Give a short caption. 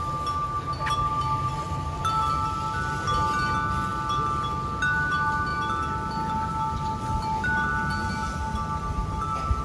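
Metal tube wind chime stirred by the breeze.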